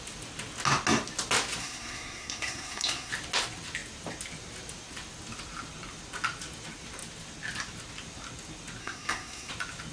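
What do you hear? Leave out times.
Scattered taps, cracks and clinks as eggs are cracked against a tin pail and the shells handled to separate the yolks.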